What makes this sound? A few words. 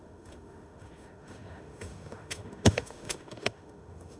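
handling noise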